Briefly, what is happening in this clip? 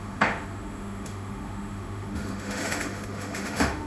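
Brother industrial sewing machine's motor humming steadily while scissors snip through satin fabric in small light cuts, with a few louder clicks.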